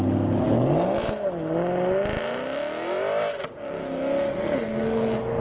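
BMW E92 M3's V8 engine accelerating away hard, its pitch climbing with the revs and breaking sharply near four seconds at an upshift, then holding a steadier note.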